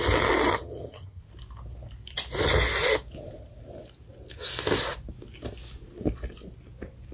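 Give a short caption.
Instant ramen noodles slurped from a cup bowl.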